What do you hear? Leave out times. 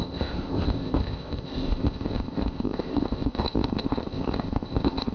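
Mountain bike riding fast over a rough forest trail and grass, with wind buffeting the helmet- or bike-mounted camera's microphone as a steady low rumble. Frequent clicks and knocks come from the bike jolting over bumps and roots.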